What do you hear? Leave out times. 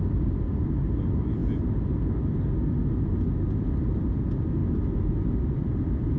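Steady cabin noise of an Airbus A321neo in flight, heard from a window seat: a constant low rumble of engines and air with a faint steady hum.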